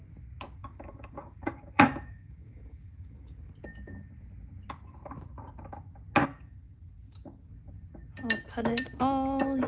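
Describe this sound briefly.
A metal spoon clinking against glass jars as strawberry jam is spooned into a tall glass jar: scattered sharp clinks and taps.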